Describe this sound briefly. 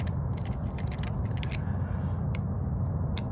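Small irregular clicks and scrapes of a screwdriver turning out the screws that hold the fuel bowl on a small-engine carburetor, over a steady low hum.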